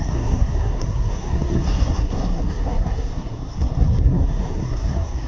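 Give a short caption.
Wind buffeting a GoPro's microphone as a mountain bike rides fast down a dry dirt trail, mixed with the rumble of the tyres over dirt.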